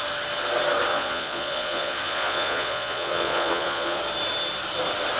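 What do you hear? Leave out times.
Bissell 3-in-1 Turbo corded stick vacuum running steadily as its floor head is pushed over a tile floor, a constant motor whine.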